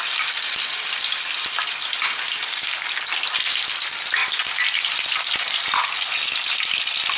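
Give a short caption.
Besan-battered paneer sticks deep-frying in hot oil in a steel kadai.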